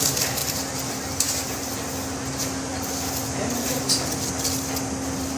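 Steel trowel scraping and spreading cement mortar along the top of a concrete-block wall, in several short scrapes, over a steady mechanical hum.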